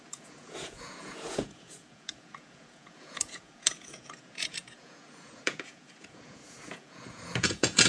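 Snap ring pliers clicking and scraping against a large internal snap ring in the cast housing of a Dorian right-angle milling attachment as the ring is worked out. Scattered light metal clicks, with a denser, louder clatter about seven and a half seconds in.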